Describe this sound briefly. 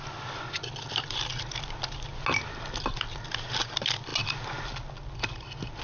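Dry split kindling sticks being handled, knocked together and laid over a small newly lit fire, with scattered clicks and light crackling.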